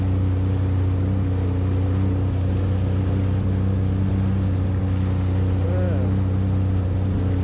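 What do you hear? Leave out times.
Jet ski engine running steadily at cruising speed.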